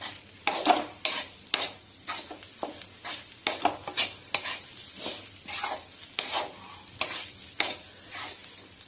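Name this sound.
spatula stirring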